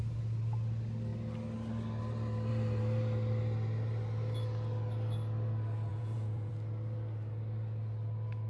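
A steady, low machine hum with a constant pitch.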